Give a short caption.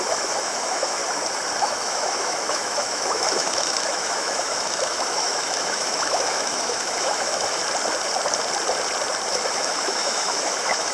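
Clear, rocky mountain stream flowing over stones, a steady even rush of water. Over it runs a steady high-pitched hiss.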